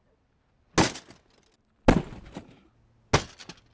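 Three heavy strikes of a long-hafted sword-axe into an armoured target, about a second apart. Each is a sudden crash that dies away within about half a second.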